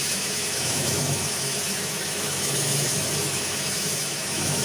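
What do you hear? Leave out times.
Floor polishing machine running steadily on a marble floor: its electric motor hums while the rotating pad grinds the wet stone.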